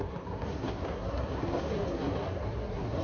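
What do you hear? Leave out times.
Turbostar diesel multiple unit passing close by at speed: a steady rush of wheel and engine noise with a few sharp clicks from the wheels on the rails.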